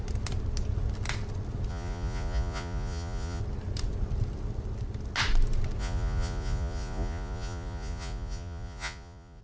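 Sparkler crackling, with irregular sharp pops over a steady low hum and one much louder crack about five and a half seconds in. The sound stops just before the end.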